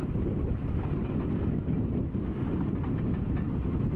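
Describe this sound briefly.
A distant steam train hauling coaches, heard under a steady low rumble of wind on the microphone.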